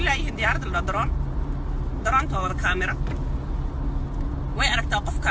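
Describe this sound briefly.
A woman talking in bursts over the steady low rumble of a car, heard from inside the cabin.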